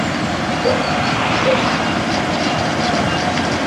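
Bzmot diesel railcar idling at the platform, a steady engine run with no change in speed. Short high beeps sound at irregular intervals over it.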